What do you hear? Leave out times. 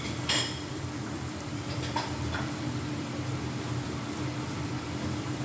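Onions, peppers and meat sizzling on a hot flat-top griddle over a steady low machine hum.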